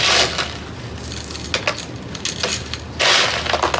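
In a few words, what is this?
pebbles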